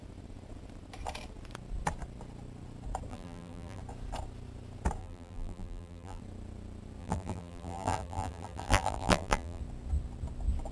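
Handling noise from a handheld camera and small objects being moved: scattered light clicks and knocks, more frequent in the second half, over a steady low hum.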